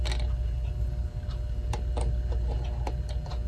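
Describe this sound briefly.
Light, scattered clicks and taps of small clock gears and parts being fitted back into an electric clock movement during reassembly.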